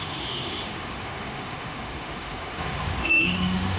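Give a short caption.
Traffic moving through a flooded road in the rain, with vehicle engines and the rush and splash of tyres through standing water over a steady wash of water noise.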